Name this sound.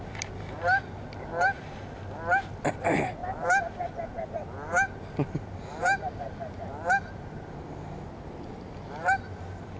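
goose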